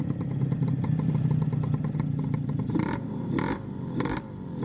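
Suzuki Satria Hiu's single-cylinder two-stroke engine idling steadily, running smooth again after a rebuild; in the second half come four short, brighter bursts.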